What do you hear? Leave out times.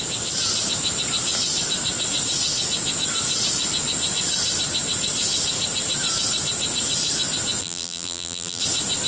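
Rainforest chorus of insects trilling steadily at a high pitch.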